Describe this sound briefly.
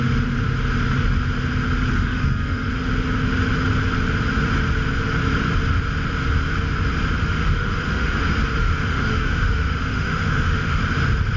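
Ford 302 (5.0 L) V8 running with its electric QTP exhaust cutout open, so the exhaust dumps out ahead of the cat and muffler. It is a loud, steady drone while the truck cruises at an even speed.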